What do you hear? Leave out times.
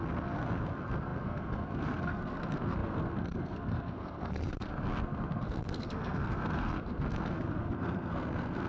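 Wind buffeting the microphone of a bicycle-mounted camera while riding, over a steady rumble of tyres on the road, with frequent small knocks and rattles.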